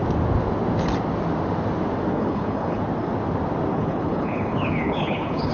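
Steady outdoor background noise with a bird chirping briefly about four and a half seconds in, and a short click about half a second in.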